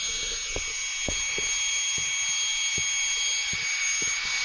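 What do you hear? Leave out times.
Small electric cooling fans on the motor and speed controller of a Traxxas Maxx RC truck, whirring with a steady high whine and hiss as the motor cools after a hard 8S speed run.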